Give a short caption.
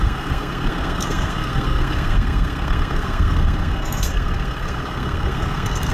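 Kubota M6040SU tractor's diesel engine running steadily.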